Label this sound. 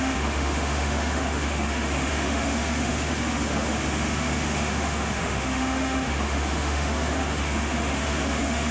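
diesel engine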